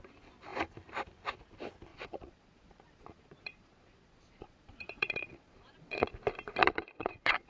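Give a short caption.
Indistinct low conversation among a few people, broken by short clicks and knocks from food and plates being handled.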